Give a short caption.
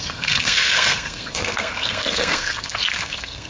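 Muddy water splashing and pouring as a bucket scoops it up and throws it out of a shallow pool.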